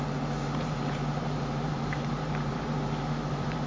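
Steady low hum of background noise in a screen-recording microphone, with a couple of faint clicks about two seconds in.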